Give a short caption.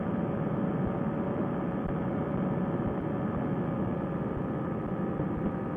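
Fresh Breeze Monster paramotor engine and propeller running at a steady cruise power in flight.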